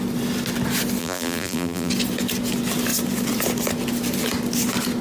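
A stack of football trading cards being thumbed through in the hand, each card sliding off the stack with a light click, a few clicks a second at an uneven pace. A steady low hum runs underneath.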